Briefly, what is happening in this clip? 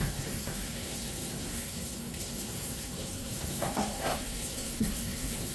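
Kitchen tap running steadily into a stainless steel sink during hand dishwashing.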